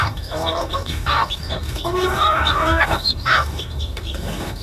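Newly hatched chicks peeping in a rapid string of short high peeps, several a second, while the broody hen sitting on them gives a few low clucks as a hand reaches under her.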